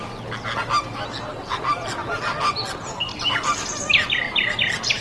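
A flock of flamingos honking, many short goose-like calls overlapping, with a quick run of four calls about three and a half seconds in.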